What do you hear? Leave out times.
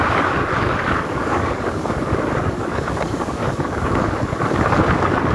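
Wind buffeting the microphone in a steady, gusty rumble, with the wash of shallow sea water beneath it.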